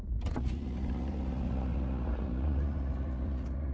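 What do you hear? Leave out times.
Car running, heard from inside the cabin: a steady low engine and road hum.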